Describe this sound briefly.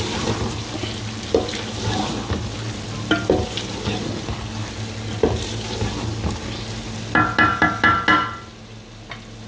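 Wooden spatula stirring chicken kofta and bitter gourd masala in a metal pot over a steady frying sizzle.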